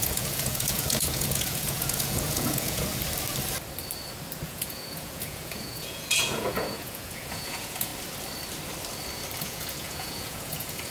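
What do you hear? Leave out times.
Cooking sounds at a wood-fired stove: scattered clinks and clanks of a metal pot and utensils over faint sizzling.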